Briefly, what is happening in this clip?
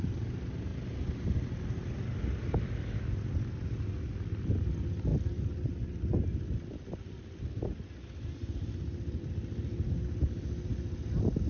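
Quad bike (ATV) engines running on sand.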